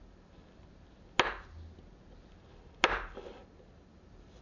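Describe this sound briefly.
Kitchen knife slicing a freezer-chilled, sugar-coated butter cookie dough log into thick rounds.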